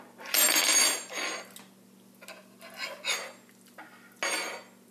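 Spoons scraping and clinking in paperboard ice cream pints as scoops are taken: a series of short scrapes and taps, the loudest about half a second in.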